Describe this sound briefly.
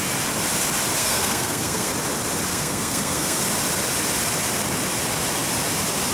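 Steady rush of sea surf and wind, with the wind buffeting the microphone.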